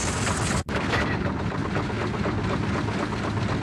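Steam traction engine running, heard through a badly worn 16mm magnetic film soundtrack: a dense crackle over a steady low rumble, cut by a brief dropout about a second in.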